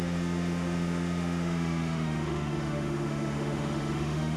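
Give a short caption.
Ultralight trike's engine and pusher propeller running steadily at low throttle.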